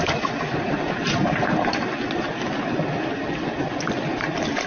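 Wire skimmer tipping blanched bamboo shoot strips into a basin of water: scattered small splashes and drips over a steady hiss.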